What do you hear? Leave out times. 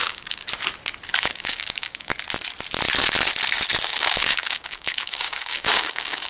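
Clear plastic wrapper on a pack of trading-card promos crinkling and tearing as it is pulled open by hand.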